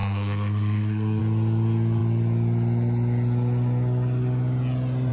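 Cessna 188 agricultural plane's six-cylinder piston engine and propeller running as it taxis, the engine note climbing slowly in pitch.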